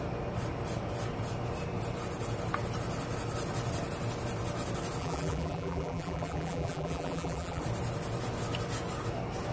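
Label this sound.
pencil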